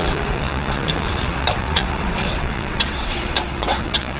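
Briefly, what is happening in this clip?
A metal wok spatula scraping and knocking against a steel wok as minced pork and chillies are stir-fried, giving irregular sharp clinks and taps. A steady low rushing noise runs underneath.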